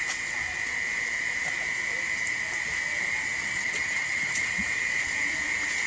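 Outdoor insect chorus: crickets or cicadas chirring as one steady, unbroken high drone, with a few faint clicks.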